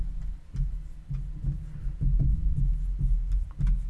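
Marker writing on a glass lightboard, heard as an uneven run of low, dull thuds with faint ticks from the strokes.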